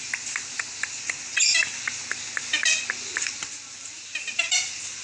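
Purple swamphen (mandar besar) giving a string of short, sharp 'kekek' calls a fraction of a second apart, with louder bunches about one and a half, two and a half and four and a half seconds in. The keeper gives this as the call of a hen starting to lay, the same call used to draw a male for mating.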